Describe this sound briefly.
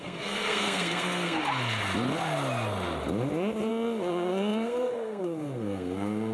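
Rear-wheel-drive rally car engines revving hard in turn, climbing and dropping in pitch again and again through gear changes and lifts, with tyres squealing.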